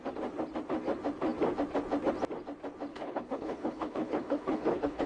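Steam locomotive with a train of trucks running along the rails: a fast, even beat of chuffing and wheel clatter over a steady hum.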